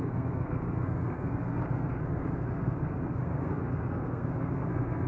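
Steady whirring drone of running machinery with a low hum under it, unchanging throughout.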